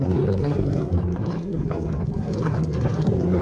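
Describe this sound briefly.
Motorcycle engine running on the move, its note rising and falling as the throttle changes, with road and wind noise.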